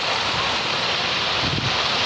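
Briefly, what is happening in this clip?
Rain falling steadily through flowering litchi trees onto leaf-strewn ground, a dense even hiss.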